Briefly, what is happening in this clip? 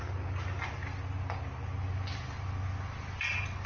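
Hinged MDF lid of a laser engraver enclosure being opened and handled: a series of light knocks and clicks.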